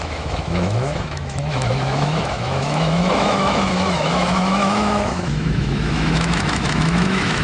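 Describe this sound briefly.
Rally car engine at full throttle, its pitch rising and dropping again and again as it runs through the gears.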